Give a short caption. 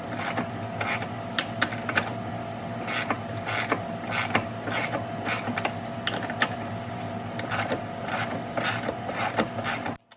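A hand ratchet clicks in short, irregular strokes as a rust-seized hitch-mount bolt in the frame channel is backed out and run back in, over a steady low hum.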